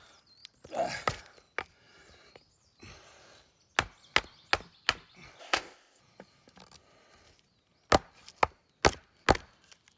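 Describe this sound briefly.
Wooden baton striking the spine of a 1075 carbon-steel bushcraft knife, driving the blade down through a knotty log: a series of sharp wooden knocks in bursts of a few strikes with short pauses between.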